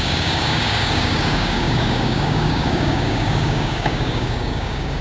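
Khlong Saen Saep canal express boat passing close at speed, its engine running loud and steady, with the rush of its churning wake. The sound swells to its loudest a little past the middle, then eases off slightly.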